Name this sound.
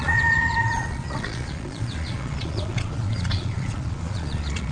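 rooster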